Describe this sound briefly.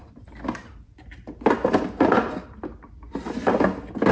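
Clear plastic drawers of a stacked desktop organizer sliding open and shut.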